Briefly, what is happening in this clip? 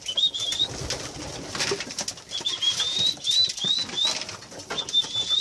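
Homing pigeons feeding on scattered corn.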